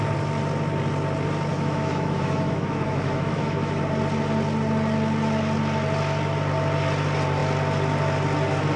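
Diesel farm tractor engine running steadily under load, with a steady whine over its low drone, as it pulls a disc harrow through the soil.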